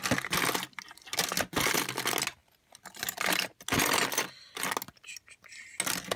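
Metal car keys, key rings and plastic key fobs jangling and clattering together as a drawer full of them is rummaged through. The sound comes in several bursts about a second long, with short gaps between them.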